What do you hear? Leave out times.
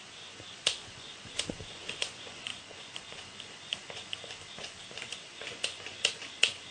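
A kneaded eraser dabbed against drawing paper on a board: an irregular run of short sharp taps.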